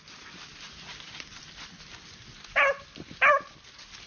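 Rabbit hound barking twice in quick succession about three seconds in, two short, sharp barks.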